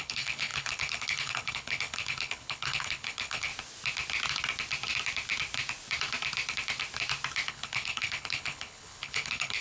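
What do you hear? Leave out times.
Steady fast typing on a mechanical keyboard with Keychron Banana tactile switches: a dense stream of key clacks, broken by a few short pauses.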